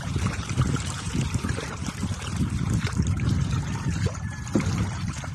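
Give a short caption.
Water trickling and lapping against the hull of a small wooden outrigger canoe moving over calm water, with scattered light knocks and splashes and no engine.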